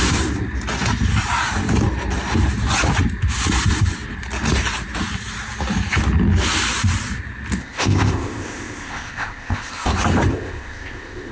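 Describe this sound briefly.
Glossy photobook pages being turned and smoothed flat by hand: soft, irregular paper rustles and slides, coming and going.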